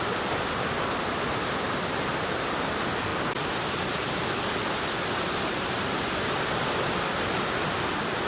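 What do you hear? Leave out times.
Tomara Waterfall's water pouring in many strands down a rock face in heavy flow: a steady rush of falling water.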